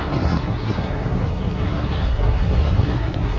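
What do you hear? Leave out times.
Heavy wind rush buffeting a skydiver's camera microphone in freefall.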